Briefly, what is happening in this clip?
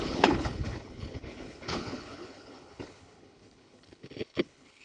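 Southeastern electric train's sliding passenger doors opening at the press of the door-open button: a click.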